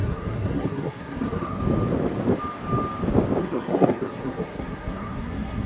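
Backup alarm on construction equipment, beeping on and off at an even pace with a single high tone, over wind buffeting the microphone.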